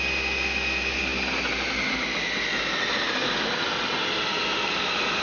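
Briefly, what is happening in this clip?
CME FCM 5000 travelling-column milling machine running under power: a steady high machine whine over a low hum.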